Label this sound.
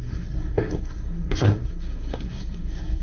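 trading cards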